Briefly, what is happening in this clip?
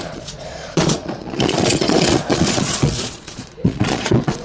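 Rustling and scraping handling noise with scattered clicks, as the recording device is moved close over a fleece blanket.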